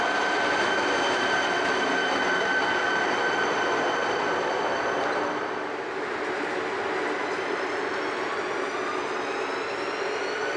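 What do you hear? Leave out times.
ČD class 471 CityElefant double-deck electric multiple unit running past close by, with wheels on the rails and a steady electric whine from its traction equipment.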